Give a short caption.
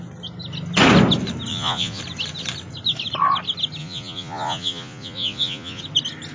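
Aseel chicks peeping constantly in quick high chirps, with the hen giving a few short clucks.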